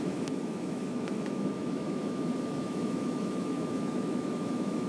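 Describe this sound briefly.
Steady in-flight cabin noise of a Bombardier CRJ1000 jet: a dense rush of airflow and engine noise from its rear-mounted General Electric CF34 turbofans.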